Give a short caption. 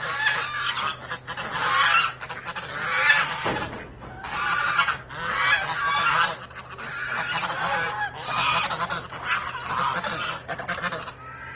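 A flock of domestic geese honking over and over.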